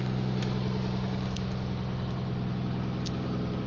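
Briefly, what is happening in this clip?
A fishing boat's engine running steadily with a low, even hum.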